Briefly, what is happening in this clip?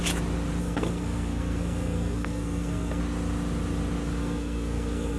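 A steady mechanical hum made of several fixed low tones, with sharp clicks and clinks scattered through it.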